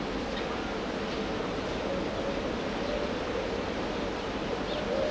Ano Petali, Sifnos, Greece - Sifnos Bells - August 15th
August 15th is a major religious holiday in Greece. in the morning, all churches ring their bells. the recording is of this soundscape, facing east from the point on the map, with many small churches on either side of the valley at various distances. the original was 150 minutes long, so this is an edited version. (AT8022, Tascam DR40)